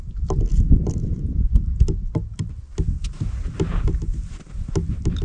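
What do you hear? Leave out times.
Wind rumbling on the microphone, with a run of irregular sharp clicks and knocks as ice and slush are worked in a hole in lake ice.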